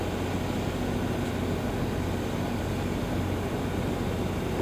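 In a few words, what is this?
engine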